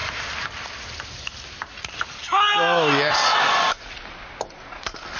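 Table tennis rally: the celluloid ball clicking sharply off the bats and table, a hit every third to half a second. About two and a half seconds in, a loud shouted voice breaks in for about a second and a half, then the clicks resume.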